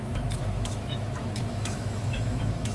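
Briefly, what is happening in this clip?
A steady low hum runs throughout, with scattered small clicks and crackles from fingers picking at fried chicken in a paper box.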